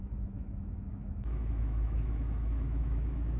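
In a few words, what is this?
car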